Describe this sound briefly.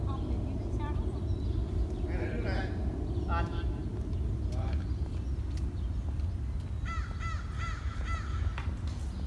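Outdoor tennis play: a racquet strikes the ball now and then with a sharp knock over a steady low rumble.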